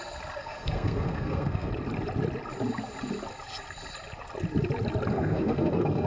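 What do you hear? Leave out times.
Scuba regulator exhaust bubbles from a diver breathing out, heard underwater.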